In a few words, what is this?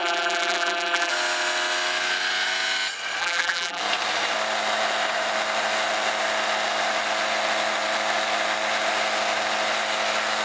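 tile saw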